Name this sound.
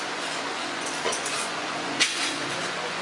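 hammer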